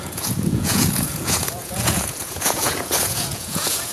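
Footsteps crunching through dry fallen leaves, a run of irregular steps.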